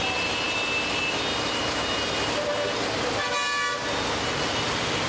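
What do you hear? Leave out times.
Heavy rain and floodwater rushing across a road make a steady noise.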